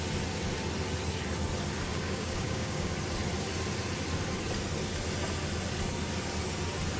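Pig trotter pieces frying in a stainless steel pan while being stirred with a spatula: a steady sizzling hiss over a constant low hum.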